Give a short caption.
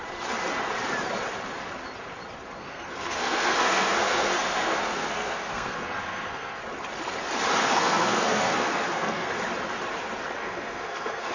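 Waves washing onto a shore.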